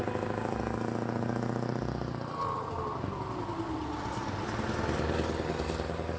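Diesel engine of an articulated lorry pulling a box trailer as it drives past, running steadily, with a drop in pitch about two and a half to three and a half seconds in as it passes.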